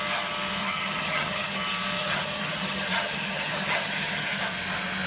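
Union Pacific 844, a 4-8-4 Northern-type steam locomotive, moving slowly past with a loud, steady hiss of steam and a few steady whining tones over it.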